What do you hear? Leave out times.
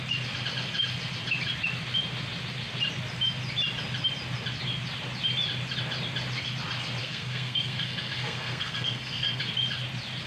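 White-headed munias giving short, thin, high chirps, scattered irregularly and often overlapping, over a steady low hum.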